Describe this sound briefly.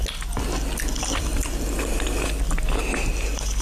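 Close-miked mouth sounds of someone biting and chewing juicy fresh fruit: a steady run of small wet clicks and crunches.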